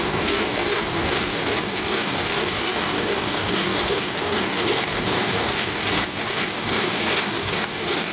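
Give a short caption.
Automatic blister-bottle cartoning machine with leaflet inserter running: a steady, rapid mechanical clatter over a steady hum.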